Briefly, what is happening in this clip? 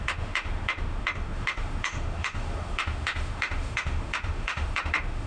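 A hammer tapping repeatedly on the output flange of a ZF truck transmission, seating it back on the output shaft over a new oil seal.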